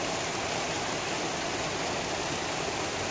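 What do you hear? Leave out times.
Heavy rain falling steadily on a street and trees: an even, unbroken hiss.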